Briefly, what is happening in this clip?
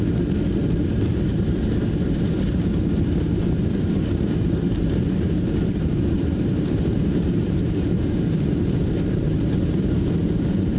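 Engine and rolling noise inside the cabin of a four-engined Boeing 747-400: a steady low rumble while it taxis.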